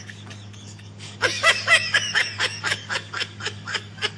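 A high-pitched, rapid snickering laugh in short pulses, about five a second, starting about one and a half seconds in and fading near the end, over a steady low hum.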